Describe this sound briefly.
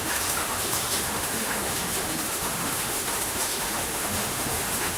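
Steady rain: an even hiss with many small scattered drop ticks, the kind of rain track used to mask subliminal affirmations.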